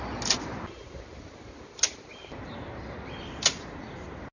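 Three sharp snaps, about a second and a half apart, from a rubber-band-powered origami paper airplane launcher firing, over steady outdoor background noise. The sound cuts off suddenly near the end.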